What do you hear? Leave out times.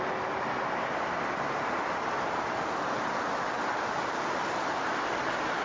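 Boeing 737-800's CFM56 turbofan engines passing low overhead on landing approach.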